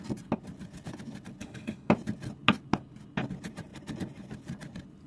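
Chef's knife chopping garlic on a wooden cutting board: rapid, uneven knocks of the blade against the board, a few louder strokes in the middle, tapering off near the end.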